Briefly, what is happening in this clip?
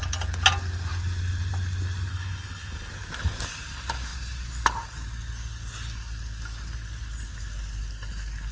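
Stew sizzling in a metal mess tin over a wood fire while a wooden spoon stirs it, with sharp clicks now and then.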